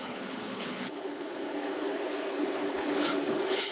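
Steel plate knocking against the jaws of a steel bench vise as it is set and clamped: a sharp click at the start and a few short metallic clinks about three seconds in, over a steady hum.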